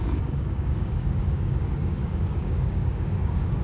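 Steady low rumble of road and tyre noise inside the cabin of a moving Tesla electric car at highway speed.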